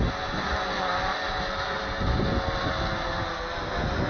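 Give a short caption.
UpAir One quadcopter drone hovering overhead, its motors and propellers whining in a stack of tones whose pitch wavers as it holds position.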